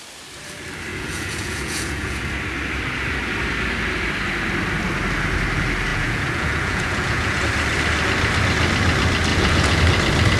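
A car driving up, its engine sound growing steadily louder as it approaches.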